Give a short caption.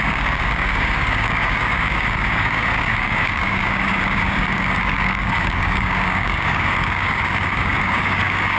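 Briggs & Stratton Animal single-cylinder four-stroke kart engine running at racing speed, heard on board under a steady rush of wind noise.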